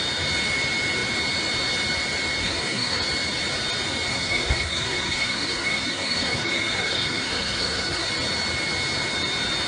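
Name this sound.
jet engine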